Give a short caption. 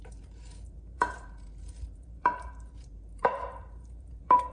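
Knife chopping on a cutting board in separate sharp strokes, each with a short ring: a quick group of three.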